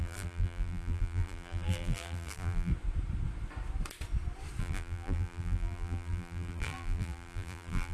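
Plastic external hard-drive enclosure being handled and turned over in the hands. Scattered sharp plastic clicks come at irregular intervals over steady low rubbing and scraping handling noise.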